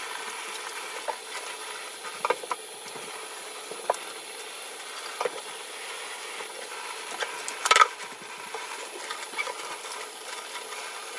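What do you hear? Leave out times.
Shower spray running steadily, water hissing and splashing on skin and the stall, with scattered small splashes and clicks as someone washes.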